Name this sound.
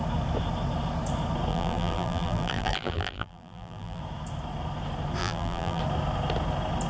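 car engine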